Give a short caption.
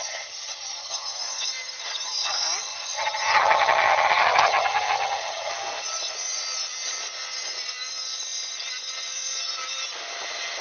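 Combination woodworking machine running steadily while thin wooden strips are fed across its jointer (surface planer) table.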